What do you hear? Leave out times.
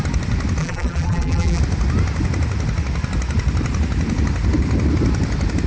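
Wind buffeting the phone's microphone on an open beach: a constant, uneven low rumble.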